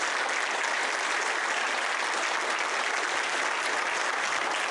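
Congregation applauding, many hands clapping at a steady level.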